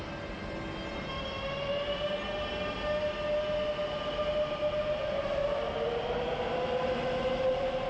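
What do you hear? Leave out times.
Madrid Metro Line 10 train running.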